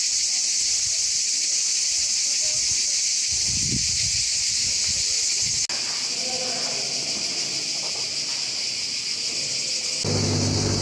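Cicadas singing, a steady high-pitched hiss that runs on unbroken. Near the end a low steady hum comes in under it.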